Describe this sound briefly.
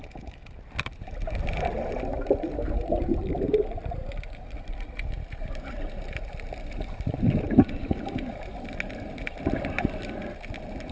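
Water sloshing and gurgling around a camera held just under the sea surface, dull and low, coming in uneven swells. There is one sharp click part-way through.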